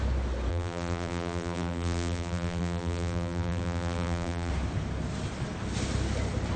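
Canal commuter boat docking: its engine rumbles low and steady under the noise of water churning at the stern, with a brief louder rush of water about six seconds in.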